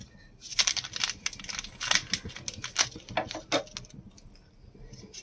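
Kitchen items being handled off to the side: a quick run of light clicks and rattles starting about a second in and lasting about three seconds, then fading to a few faint ticks.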